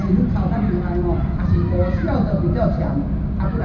新興公園, Taipei City, Taiwan - Glove puppetry
3 November 2012, ~20:00